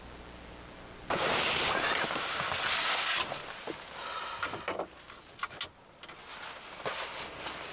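Sleeping-bag cover and padded jacket rustling as a person shifts in bed, loudest over about two seconds early on. Two sharp clicks about a second apart a little past halfway, then softer rustling.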